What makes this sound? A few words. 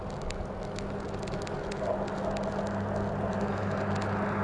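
vehicle engine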